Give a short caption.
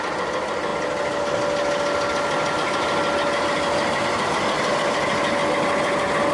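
Trenitalia D.445 diesel locomotive running light past at low speed.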